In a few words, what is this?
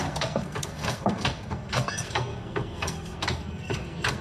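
hand tools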